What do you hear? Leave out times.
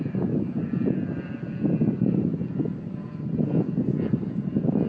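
Twin KnB .61 two-stroke glow engines of a large radio-controlled model plane running at a distance overhead, a faint wavering whine under heavy wind buffeting on the microphone.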